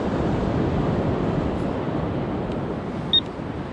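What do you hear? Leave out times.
Handheld metal-detecting pinpointer beeping high-pitched in short bursts, with one longer tone, as it is worked through the sand onto a coin. A steady rush of beach wind and surf runs underneath.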